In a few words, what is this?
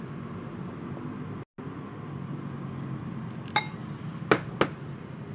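tableware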